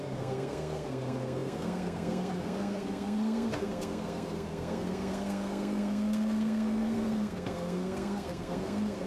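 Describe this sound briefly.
Volvo 240 rally car's engine heard from inside the cabin at stage pace on gravel, revving up and falling back again and again through gear changes, with long pulls at high revs. Gravel noise runs underneath, with a few sharp knocks.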